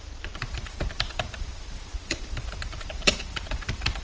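Typing on a computer keyboard: a quick, irregular run of key clicks as a line of text is typed, over a steady low hum.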